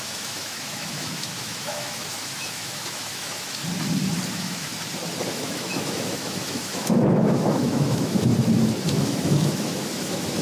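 Thunder over a steady hiss. A low rumble swells about four seconds in, then a loud, sudden peal breaks about seven seconds in and keeps rolling for several seconds.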